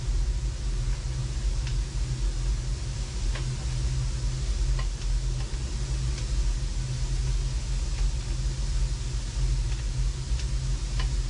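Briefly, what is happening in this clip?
Steady low mechanical rumble.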